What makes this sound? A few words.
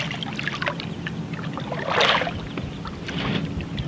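water splash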